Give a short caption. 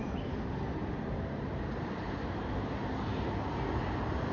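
Red Tokyo Metro Marunouchi Line subway train running past on the tracks below.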